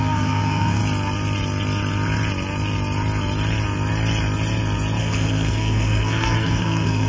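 Backpack brush cutter's small engine running steadily and faintly, its pitch wavering slightly as the cutter works through the grass.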